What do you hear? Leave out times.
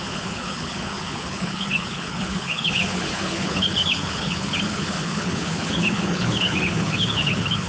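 Outdoor dawn ambience: a steady low rumble of distant vehicle traffic.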